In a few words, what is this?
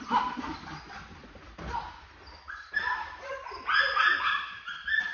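dog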